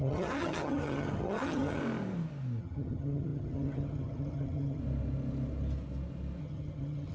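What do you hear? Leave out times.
Audi R8 V10 Plus's 5.2-litre V10 with a Capristo exhaust being revved while parked.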